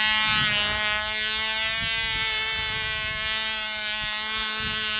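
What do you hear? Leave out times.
Cox .049 two-stroke glow engine of a small RC biplane buzzing at full revs in flight.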